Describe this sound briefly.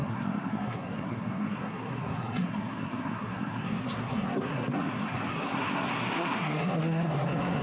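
Steady rumble of road traffic.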